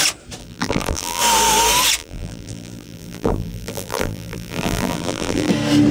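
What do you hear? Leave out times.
Cordless drill boring pocket holes into plywood through a pocket-hole jig: two bursts of drilling.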